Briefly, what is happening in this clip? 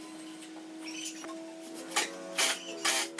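A steady hum.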